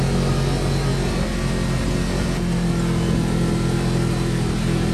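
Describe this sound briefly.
Engine of a Kawasaki side-by-side UTV running steadily under way on a dirt track, its pitch shifting a little as the throttle changes, heard from inside the open cab.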